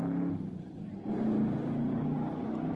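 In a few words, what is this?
race car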